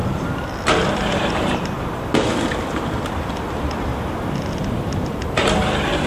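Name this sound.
inline skates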